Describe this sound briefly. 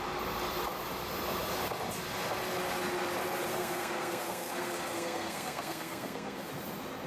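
A JR West 117 series electric train passing close by. Its wheels run on the rails, with a steady whine underneath.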